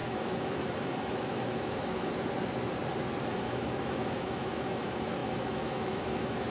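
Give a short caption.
A steady, faint, high-pitched whine or trill sounds on one unchanging note.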